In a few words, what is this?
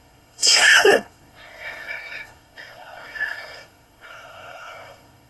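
cat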